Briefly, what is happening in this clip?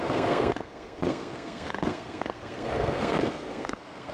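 Consumer fireworks cake firing shot after shot.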